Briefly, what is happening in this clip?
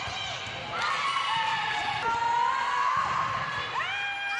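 Indoor volleyball rally on a gym court: players and spectators shouting, a few sharp squeaks of sneakers on the floor, and the ball being struck.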